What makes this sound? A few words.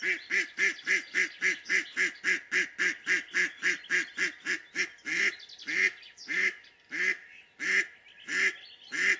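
duck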